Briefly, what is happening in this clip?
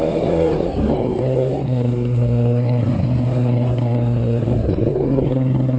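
V8 car engine heard from inside the car while driving.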